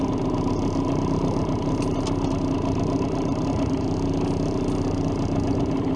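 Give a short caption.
Outboard motor running steadily at trolling speed, an even drone that holds the same pitch throughout.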